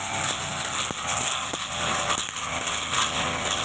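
Backpack brush cutter running, its blade slashing through weeds and woody stems with scattered crackles and snaps.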